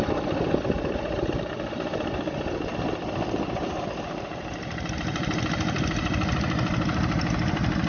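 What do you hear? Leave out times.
Single-cylinder diesel engines of two-wheel hand tractors chugging steadily under load while tilling mud.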